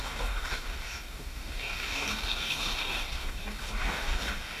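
Water sloshing and trickling around a paddled boat over a steady low rumble, with a brief high hiss lasting about a second from roughly two seconds in.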